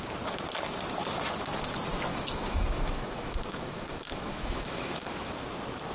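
Rustling and handling noise of a protective mask hood being pulled on and tightened by hand, with scattered small clicks and a few dull knocks as the fabric, straps and drawstrings are worked.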